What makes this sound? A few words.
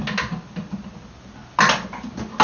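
objects clattering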